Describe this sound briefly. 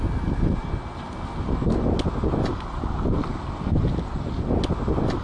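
Gusty wind rumbling on the microphone outdoors, mixed with city street traffic sound.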